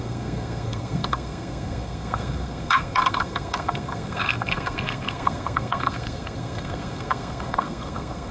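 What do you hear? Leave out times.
Light clicks and taps from a small diecast metal model van being handled and turned in cotton-gloved hands.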